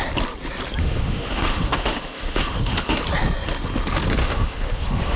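Mountain bike riding down a rocky trail: a constant low rumble of tyres over stone and dirt, with frequent sharp clatters and rattles from the bike as it hits rocks.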